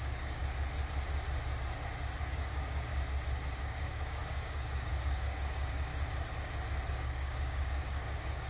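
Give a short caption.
Diesel railcars idling at a station, with a steady low engine rumble.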